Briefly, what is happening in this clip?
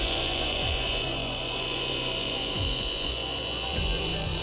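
Engraving handpiece buzzing steadily at a high pitch as the graver cuts outline lines into a stainless steel knife handle.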